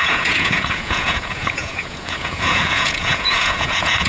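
Scattered knocks, clicks and rustling as gear is handled in a small boat, such as a cooler lid being moved.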